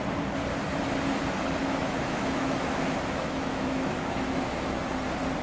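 The Skeena Queen car ferry's engines and propellers running with a steady low drone, churning the water into wash at the terminal.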